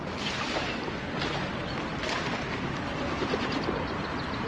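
Birds calling, with faint, rapid chirps over steady background noise.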